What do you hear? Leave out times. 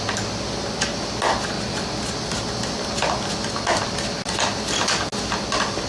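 Irregular clicks, taps and knocks of hard plastic and metal parts being handled and fitted together on a string trimmer during reassembly.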